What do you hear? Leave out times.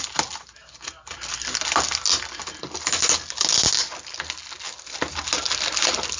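Thin clear plastic wrapping being peeled and torn off small cardboard boxes by hand, crinkling in irregular bursts with a few sharp, loud crackles.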